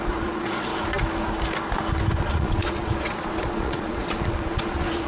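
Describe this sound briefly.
A steady low buzz runs throughout, with scattered small clicks and taps of gear being handled in the hands.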